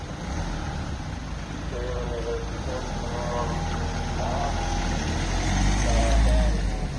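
Car engine running at low revs close by, with a low rumble that swells to its loudest about two-thirds of the way in and then fades; people talk faintly in the background.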